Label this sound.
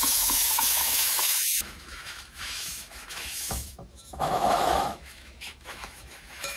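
spray bottle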